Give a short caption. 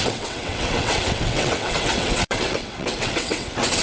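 Passenger train running at speed, heard from inside the carriage: a loud, steady rumble of wheels on the rails, with the clatter of the wheels passing over rail joints.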